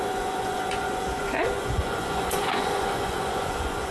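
Glass sample vials being pushed into an autosampler tray: a short rising squeak as one is pressed into a tight slot about one and a half seconds in, then a few light clicks, over a steady hum from the lab instruments.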